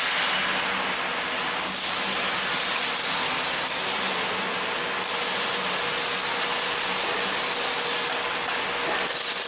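Ratchet wrench clicking rapidly while bolts are tightened at the foot of a steel lift post, over steady workshop noise with a faint steady hum.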